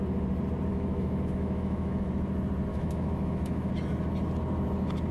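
Tour bus engine and road noise heard from inside the cabin while driving: a steady low drone without revving, with a few faint ticks.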